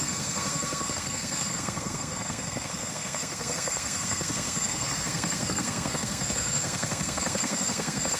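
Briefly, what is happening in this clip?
Two Boeing CH-47 Chinook tandem-rotor helicopters flying low close by: loud, steady, rapid beating of the rotor blades with a steady high whine running above it.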